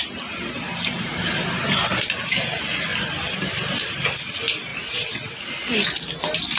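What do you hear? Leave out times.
Gram-flour pakoda batter with sweet potato leaves deep-frying in hot oil in a kadhai.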